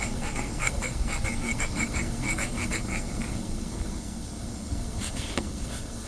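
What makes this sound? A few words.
cuticle pusher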